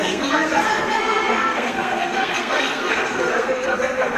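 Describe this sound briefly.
Many voices talking over one another: the chatter of a crowd of young people.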